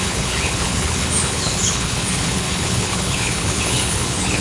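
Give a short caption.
Wild birds chirping and calling in the trees, many short quick notes, some sliding down in pitch, scattered throughout over a steady low outdoor background noise.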